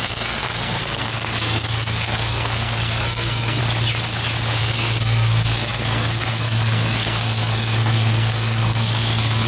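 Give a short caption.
Catfish fillets deep-frying in oil in a cast iron Dutch oven: a steady sizzle with scattered small crackles, over a steady low hum.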